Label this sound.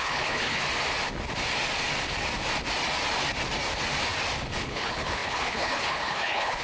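train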